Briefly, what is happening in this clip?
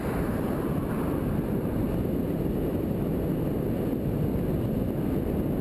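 Steady, loud wind rush and road rumble on a helmet-mounted GoPro Hero 2 as the road bike rides along at speed.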